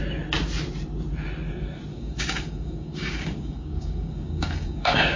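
A plastic coffee scoop scraping ground coffee from a can and tipping it into a coffee maker's reusable filter basket: a few faint scrapes and light taps, the loudest near the end.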